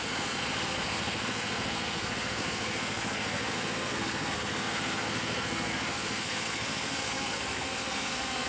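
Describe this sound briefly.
Bandsaw mill sawing lengthwise through a teak log: a steady, loud machine drone with the rushing noise of the band blade cutting the wood.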